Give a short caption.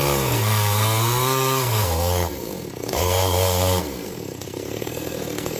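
Small two-stroke chainsaw cutting into a fallen tree trunk. The engine's pitch rises and falls over and over as it revs and slows under load in the cut.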